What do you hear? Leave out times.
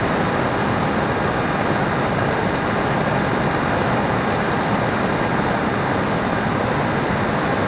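HobbyKing Breeze model plane in flight, heard through its onboard camera: the electric motor and propeller running at steady throttle under a constant rush of wind noise, with faint steady tones over it.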